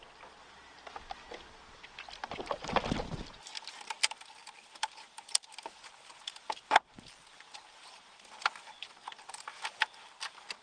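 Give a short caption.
Water lapping and sloshing around a floating bamboo raft while bamboo poles knock and rub together as the raft is handled and lashed by hand.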